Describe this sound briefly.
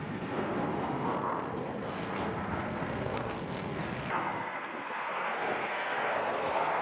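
Jet noise from U.S. Navy Blue Angels F/A-18 Super Hornets flying past overhead: a loud, continuous roar of turbofan engines whose tone sweeps slowly as the jets pass.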